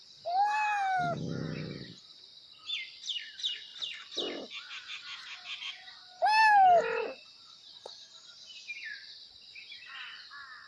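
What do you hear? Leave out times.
Kittens meowing.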